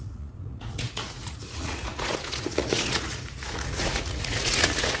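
Plastic courier mailer bag being cut with scissors and then pulled open by hand. It crinkles and rustles, louder in the second half.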